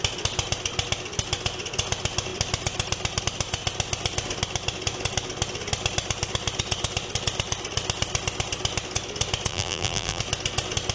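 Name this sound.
tractor engine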